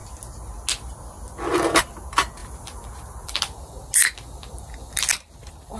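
Scattered sharp clicks and light knocks of small hard objects being handled, with a short rustle about one and a half seconds in; the loudest click comes about three and a half seconds in, and a close pair follows a second later.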